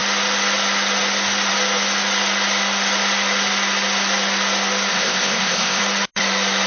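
Oxford electric blender running steadily at speed, beating eggs to a froth for cake batter. The motor's even whir drops out for a split second near the end.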